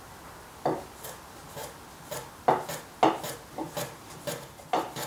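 Small hand plane shaving the end of a hoop pine kumiko strip on a wooden trimming jig, in a quick series of short scraping strokes that begin about half a second in. The strip end is being trimmed to length.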